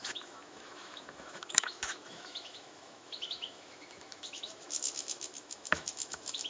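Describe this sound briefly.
Garden songbirds chirping and calling in short, scattered high notes.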